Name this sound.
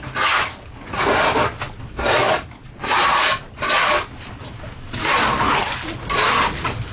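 scraping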